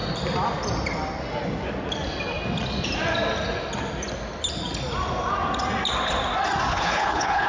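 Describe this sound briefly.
Players' shouts and calls echoing in a large sports hall, mixed with footsteps and shoe squeaks on a hardwood court and a few sharp knocks.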